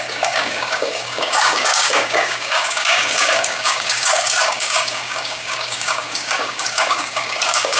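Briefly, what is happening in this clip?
A dog eating a raw egg, shell and all, from a stainless steel bowl: wet licking and chewing, with rapid runs of small clicks from its tongue and teeth against the metal bowl, coming in spells with short pauses between them.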